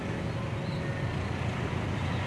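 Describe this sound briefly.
Horn and engine of a Tata Ace pickup converted into a rail inspection lori: the engine runs with a steady low hum.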